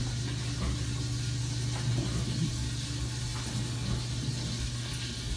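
Hamburger patty sizzling steadily as it fries in an electric skillet, with a low steady hum underneath.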